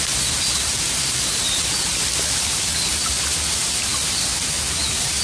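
Steady hiss of a small, shallow stream trickling along the bank, with short high chirps repeating every half second or so.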